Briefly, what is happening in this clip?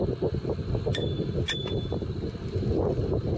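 Riding a bicycle.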